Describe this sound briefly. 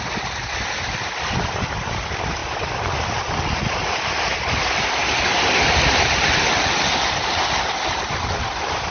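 Sea waves washing against shoreline rocks: a steady rushing surf that swells and eases slowly.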